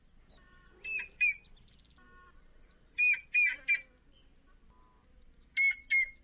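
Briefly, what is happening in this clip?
Whistling heron calling.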